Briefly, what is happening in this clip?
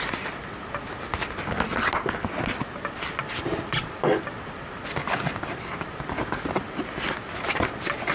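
Plastic blister pack with a cardboard backing being handled, crinkling and clicking irregularly.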